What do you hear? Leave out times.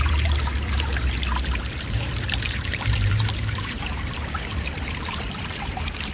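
Shallow streamlet trickling and gurgling over stones.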